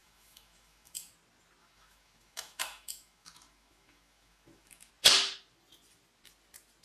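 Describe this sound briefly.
Plastic piping bag crinkling and crackling as glittery slime is squeezed out of it.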